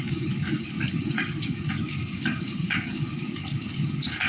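Knife slicing small chilies on a wooden cutting board: quick, irregular taps, about two or three a second, with a louder knock near the end. Under it, the steady sizzle of garlic and shallots frying in a wok.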